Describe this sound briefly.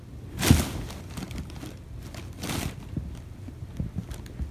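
Kotatsu quilt rustling as a cat burrows its way into the folds: bursts of fabric rustle.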